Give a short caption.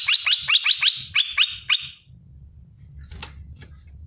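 Olive-winged bulbul calling: a short single note.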